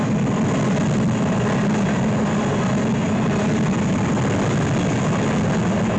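Covered hopper cars of a BNSF freight train rolling past close by: steel wheels running on the rails in a steady, loud rumble.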